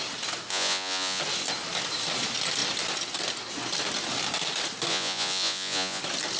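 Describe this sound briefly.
Constant clatter of metal concealed cabinet hinges being handled on a factory floor, many small clinks and knocks overlapping.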